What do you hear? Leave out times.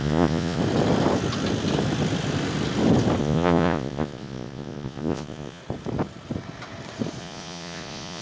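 Zetor Major CL 80 tractor's diesel engine running under load as it pulls a power harrow and seed drill through dry soil, with irregular gusty rumble from wind on the microphone.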